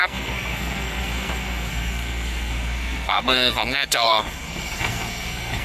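Crawler excavators' diesel engines running with a steady low drone while they dig in mud.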